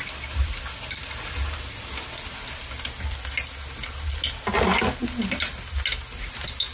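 Hot oil crackling and popping around deep-frying sticky-rice-wrapped chicken: scattered sharp, irregular crackles, with a louder rush of noise lasting about half a second about four and a half seconds in.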